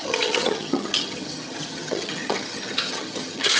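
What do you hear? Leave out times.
Ragdoll kittens playing on a hard tile floor: scattered light clicks and clatters from paws, claws and toys on tile and cardboard scratchers.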